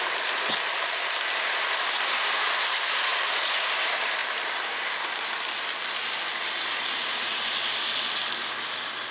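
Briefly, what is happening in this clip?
Lionel model train with box cars rolling over the track: a steady clattering rush of wheels on the rails over a faint motor hum.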